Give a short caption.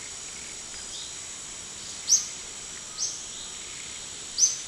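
Forest ambience: a steady, high-pitched insect drone.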